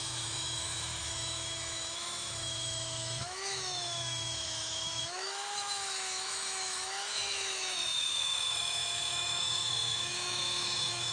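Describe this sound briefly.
Electric drill spinning a sisal polishing wheel against a rifle barrel in the final polishing stage.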